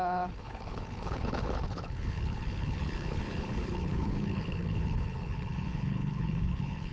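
Wind rushing and buffeting over an action camera's microphone on a moving road bike, mixed with tyre noise on a concrete road: a steady, dense rumble.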